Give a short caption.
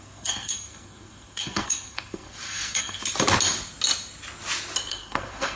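Scattered metallic clinks and knocks of hand tools against a homemade cylinder pusher and the cylinder of a Yamaha RZ350 engine, as the pusher frees the cylinder from its seized piston.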